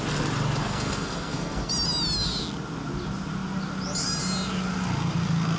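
A young kitten mewing three times in short, high-pitched cries, the middle one falling in pitch, over a steady low hum.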